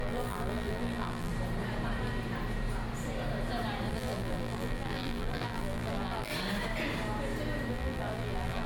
Ln., Sec., Xinyi Rd., Taipei City - In the restaurant
In the restaurant, air conditioning noise